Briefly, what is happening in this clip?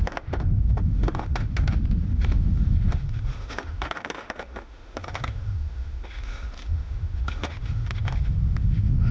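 Skateboard on asphalt during kickflip attempts: many sharp clacks and knocks of the wooden deck and wheels striking the court.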